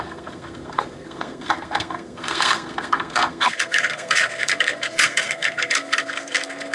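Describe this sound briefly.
Plastic filter covers being handled and fitted onto the rim of an 18-inch ring light: many sharp clicks, taps and light clatters with short rustles between them.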